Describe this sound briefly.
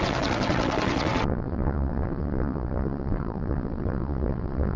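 Fuji-Bell 204B-2 helicopter hover-taxiing, its two-bladed main rotor beating in a rapid, steady rhythm.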